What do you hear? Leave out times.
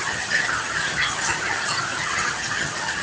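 Steady rain hissing throughout a thunderstorm, with thunder rolling in low underneath.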